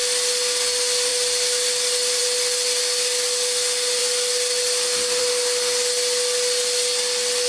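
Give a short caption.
An electric motor running steadily.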